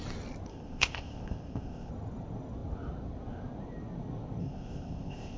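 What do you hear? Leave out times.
Fishing rod and baitcasting reel being handled.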